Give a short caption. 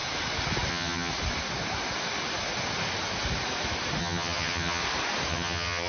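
A tall free-falling waterfall pouring steadily, an even rush of falling water.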